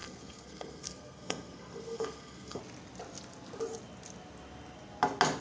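Spatula stirring a thick, wet curry in a nonstick kadai, with soft squishy mixing and light scrapes on the pan. Near the end come a few quick, louder strokes of the spatula against the pan.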